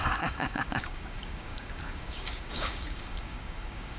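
A man laughing: a quick run of short 'ha' pulses that trails off about a second in, followed by a few faint ticks.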